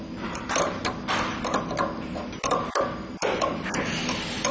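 Ratchet wrench clicking irregularly as it turns the nut of a filter-extractor tool, drawing the inlet filter out of a Denso common rail diesel injector, with light metal clicks of the tool being handled.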